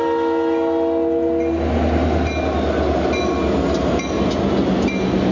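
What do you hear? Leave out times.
Norfolk Southern diesel freight locomotive's air horn, several notes sounding together, blowing the grade-crossing signal of two long blasts, a short one and a final long one, over the low rumble of the engines. After the horn stops, the steady rumble and clatter of double-stack container cars rolling past.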